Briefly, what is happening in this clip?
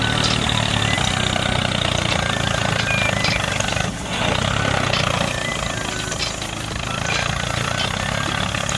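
Miniature toy tractor's motor running steadily as it pulls a seed drill through sand, with a low hum and a few brief dips in level.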